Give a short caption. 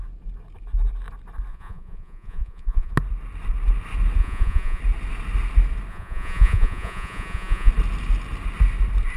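Downhill mountain bike riding a rough, rocky dirt trail: wind buffeting the microphone over the rumble of knobby tyres on dirt and stones, with frequent low thumps and a few sharp knocks and rattles as the bike hits bumps.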